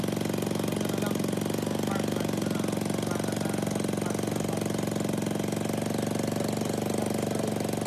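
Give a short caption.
Small scooter engine idling steadily with a fast, even chugging beat.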